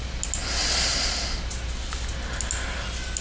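Computer mouse buttons clicking several times, some in quick press-and-release pairs, over a low steady hum.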